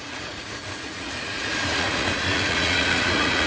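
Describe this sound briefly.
Freight cars of a long train rolling past at speed: a steady rumble with clickety-clack of steel wheels over the rail joints.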